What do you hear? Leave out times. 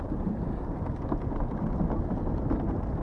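Riding noise from a Hiboy S2 Pro electric scooter on the move: wind buffeting the microphone and tyre rumble make a steady low rumble, with faint scattered ticks.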